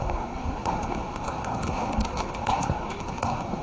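Laptop keyboard keystrokes: a few sharp, scattered key clicks about a second apart, faint over room tone, as a command is typed to open a file.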